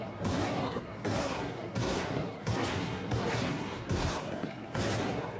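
A steady series of loud booming hits, about one every three-quarters of a second, each fading out before the next.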